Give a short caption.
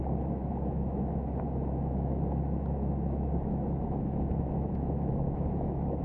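Motorboat engine running at a steady speed, with water and wind rushing past the microphone and a few faint ticks.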